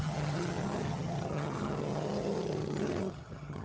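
Two dirt bike engines revving as the bikes ride past close by, their pitch falling as they go. The sound drops off after about three seconds and cuts out at the very end.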